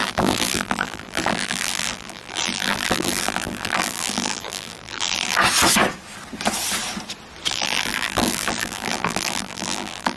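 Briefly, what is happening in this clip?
Paper pages of a softcover art book being turned by hand.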